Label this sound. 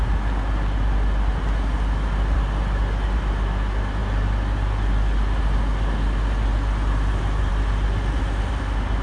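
diesel train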